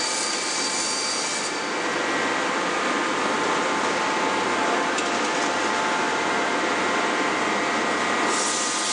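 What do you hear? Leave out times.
Steady drone of a hydraulic closed die forging hammer and a forging manipulator running, with a whine of several steady tones.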